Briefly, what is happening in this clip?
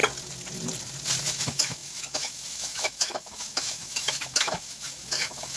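Food sizzling in a wok on a gas burner while it is stirred, the utensil clicking and scraping against the pan many times.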